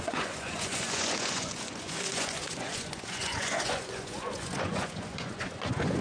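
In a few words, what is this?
voices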